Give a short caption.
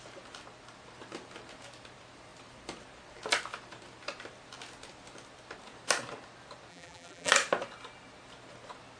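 Unpacking handling noise: irregular clicks, crackles and rustles of plastic parts and wrapping being picked out of a styrofoam packing tray.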